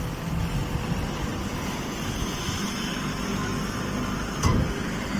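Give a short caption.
Steady mechanical running noise from a straw baling line: a vertical hydraulic baler, its belt conveyor and a straw shredder.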